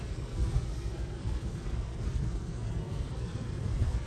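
Heavy typhoon rain on a moving car, with tyre noise on the flooded road, heard from inside the cabin as a steady rush over a strong low rumble.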